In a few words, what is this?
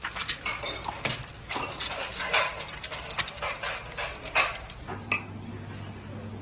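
dishes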